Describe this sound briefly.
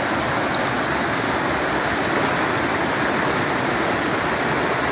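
Fast river rapids rushing steadily over rocks.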